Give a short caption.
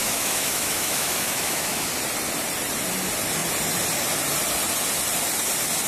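Steady rush of a river in flood, fast water churning and breaking in waves against and over a broken low-level bridge.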